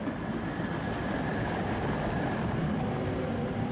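Tatra T3 tram passing close by on street track, with a steady rumble of wheels on the rails. A steady whine comes in about two and a half seconds in as the tram pulls away.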